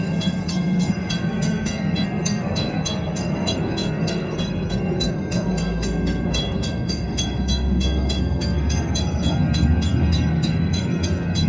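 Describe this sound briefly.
Metra bilevel commuter coaches run steadily past at a grade crossing while the crossing bell rings in quick regular strokes.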